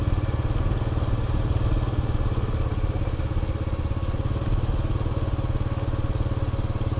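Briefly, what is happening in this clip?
A vehicle engine running steadily at an even pitch over a constant deep rumble.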